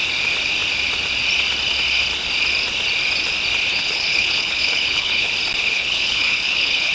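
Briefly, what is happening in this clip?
Steady night-time chorus of crickets and other insects: a continuous trill with a higher, finely pulsing trill above it.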